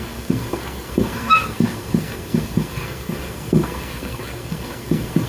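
Marker pen writing on a whiteboard: faint short strokes and taps, about two or three a second, with a brief high squeak about one and a half seconds in.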